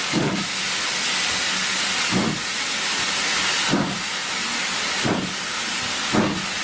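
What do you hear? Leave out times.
Steam locomotive pulling away, heard from a carriage: a steady hiss of steam.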